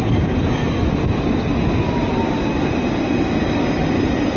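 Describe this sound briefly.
City street traffic noise.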